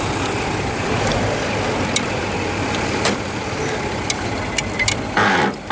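1920 Locomobile Model 48's six-cylinder engine running steadily as the open car drives along, with road and wind noise. A few sharp clicks come through, and a brief louder rush of noise comes near the end.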